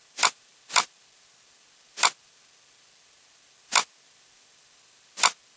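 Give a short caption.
Computer mouse clicks: about fifteen sharp, single clicks at irregular intervals, with dead silence between them.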